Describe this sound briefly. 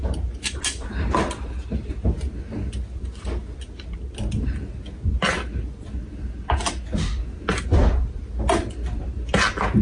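Metal kitchen tongs clicking as they pick up and set down banana halves: scattered, irregular sharp clicks.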